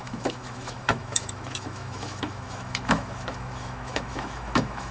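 Goats' hooves clattering on a wooden porch deck as the goats play, with three sharp knocks about one, three and nearly five seconds in, over a steady low hum.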